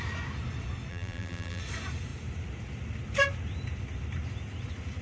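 Steady low rumble of a Yutong bus's engine and road noise heard inside the cabin, with one short horn toot about three seconds in.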